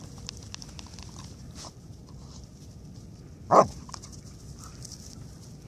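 A husky gives one short, loud bark about three and a half seconds in, with faint scattered ticks of the dogs' paws on snow around it.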